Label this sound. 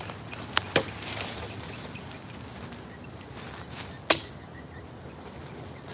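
wood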